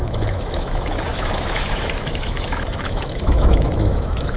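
Water sloshing and splashing around a person wading deep in a river, over a steady low rumble, with a louder surge of water about three and a half seconds in.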